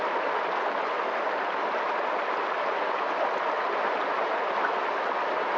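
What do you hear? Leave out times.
Fast-flowing water rushing with a steady, unbroken sound.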